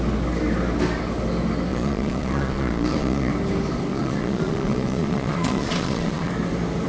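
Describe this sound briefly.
Coin laundromat machines running: a steady low hum from the rows of washers and dryers, with scattered clicks and clanks.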